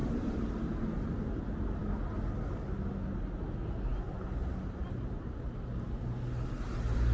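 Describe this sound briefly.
Busy city street ambience.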